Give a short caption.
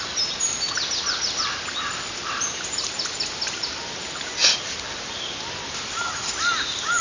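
Outdoor ambience with birds calling repeatedly over a steady background hiss.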